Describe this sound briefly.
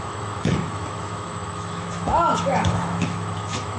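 A small ball, used for backyard one-on-one basketball, striking hard surfaces.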